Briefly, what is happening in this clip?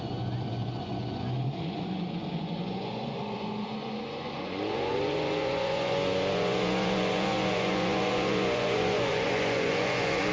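Modified pulling tractor with several supercharged engines idling on the line.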